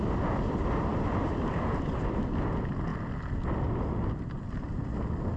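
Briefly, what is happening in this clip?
Wind buffeting the microphone of a mountain biker's camera during a trail descent, over the rumble and rattle of the bike on dirt.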